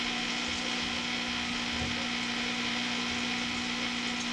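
Steady hiss with a constant low hum and no distinct events: background noise of an old home-video tape recording.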